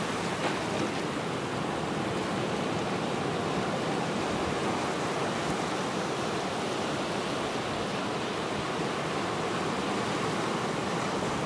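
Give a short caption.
Sea surf: waves breaking and washing over a rocky shore, a steady unbroken rush of water with no distinct single crashes.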